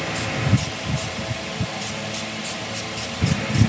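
Aerosol can of Rust-Oleum camouflage spray paint spraying in a rapid string of short hissing bursts, laying light coats on a rifle stock.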